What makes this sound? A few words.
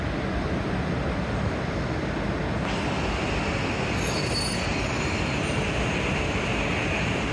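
train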